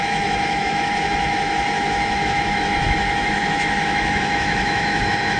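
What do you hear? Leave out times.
Powered engine-hatch lift motor on a Tiara 3100 Open running steadily as it raises the cockpit engine hatch, a constant whine that holds the same pitch throughout.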